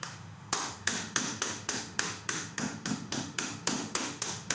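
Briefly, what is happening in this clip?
Meat cleaver chopping up a skinned black chicken on a plastic cutting board.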